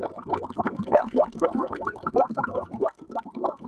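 Bubbling water: a dense stream of bubbles, each a quick rising blip, thinning out near the end.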